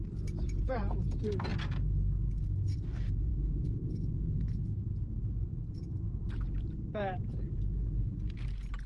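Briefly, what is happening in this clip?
Mixed sounds in the boat.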